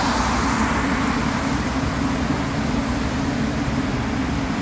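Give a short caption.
City street traffic recorded on a phone: a steady rumble of passing vehicles.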